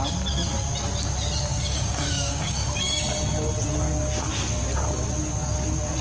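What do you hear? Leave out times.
Short, high-pitched animal chirps.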